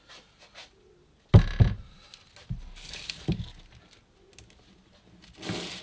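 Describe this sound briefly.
Handling noise from a telescopic water-fed pole and its pressure hose being moved and laid on a workbench.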